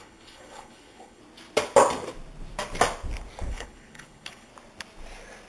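Clattering knocks of hard objects being handled, loudest about one and a half seconds in and again about a second later, with scattered smaller clicks.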